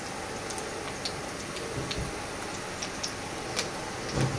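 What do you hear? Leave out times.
Semolina and vegetable fritters shallow-frying in oil in a nonstick pan: a steady sizzle with scattered small pops and crackles.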